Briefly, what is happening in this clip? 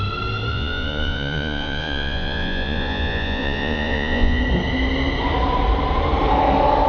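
Tokyo subway train pulling away: its electric traction motors whine in several tones that rise steadily in pitch as it accelerates, over a low rumble. The sound grows louder.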